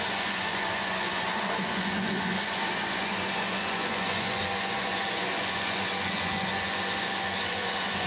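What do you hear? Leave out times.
Pressure washer running steadily: a constant motor hum under the hiss of the water jet spraying a car wheel and tyre.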